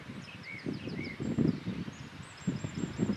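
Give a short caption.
Songbirds chirping and twittering, with short calls and a quick trill scattered throughout. Under them run irregular low rumbling thuds.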